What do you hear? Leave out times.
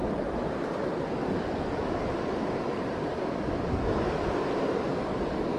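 Steady rush of flowing river water, even in level throughout.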